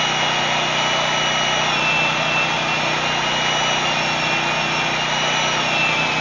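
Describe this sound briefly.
Handheld metal-cutting circular saw cutting through a steel beam, running steadily under load with a whine that wavers in pitch as the blade bites.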